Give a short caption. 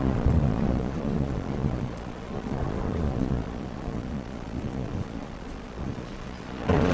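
Thunderstorm.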